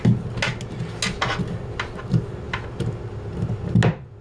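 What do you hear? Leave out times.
Screwdriver hand-tightening a screw into a shelf bracket and wall anchor: irregular sharp clicks and knocks as the tip works in the screw head.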